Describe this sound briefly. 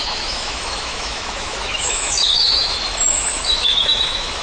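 Outdoor ambience of many small birds chirping and calling in short, scattered bursts over a steady hiss of background noise.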